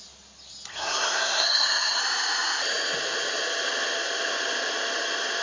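A small electric fan-driven motor spins up about half a second in, its whine rising as it comes up to speed, then runs steadily.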